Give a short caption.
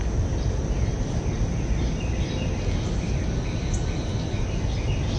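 Outdoor background noise.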